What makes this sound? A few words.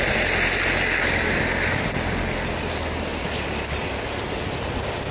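birds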